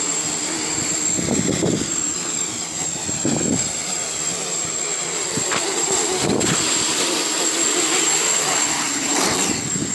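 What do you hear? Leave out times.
Homemade quadcopter's electric motors and propellers running with a steady whir and a constant high whine, the motor pitch shifting as it flies.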